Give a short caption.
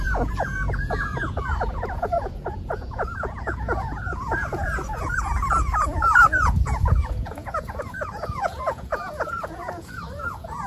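Several young golden retriever puppies whimpering and squeaking, many short high calls overlapping one another.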